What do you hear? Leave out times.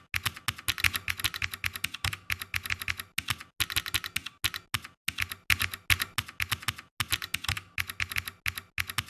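Typing on a computer keyboard.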